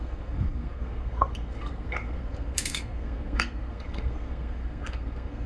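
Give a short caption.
Blue Moon Belgian white wheat ale being poured from glass bottles into tall glasses, with a scatter of sharp glass clinks and taps as the bottles meet the glasses.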